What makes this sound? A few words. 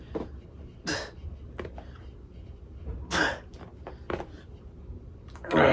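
breathing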